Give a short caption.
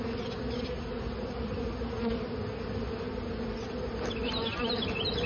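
Steady hum of many honeybees flying around the hive entrance. A single sharp knock stands out late on.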